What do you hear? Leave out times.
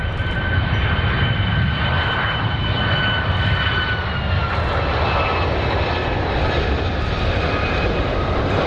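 Boeing 757 airliner's jet engines on landing approach.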